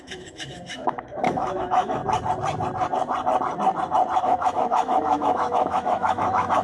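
Fine file rasping back and forth over the worn brake cam of a Honda Supra rear drum brake in quick, even strokes, after two sharp clicks about a second in. It reshapes the cam's worn, sharpened edge back into a rounded taper; that sharp edge is what scores the brake shoes and makes the drum brake stick.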